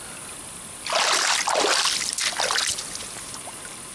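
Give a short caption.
Shallow river water splashing and sloshing as a person stands and moves in it.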